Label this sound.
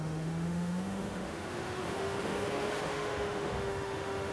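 SUV engine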